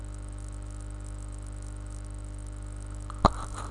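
Steady low electrical hum, then one sharp click about three and a half seconds in, followed by faint softer sounds and a smaller click just before the end.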